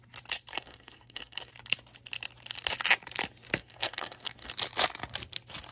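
Foil wrapper of a Topps Chrome baseball card pack being torn open along its crimped seal and crinkling in the hands, a dense run of sharp crackles.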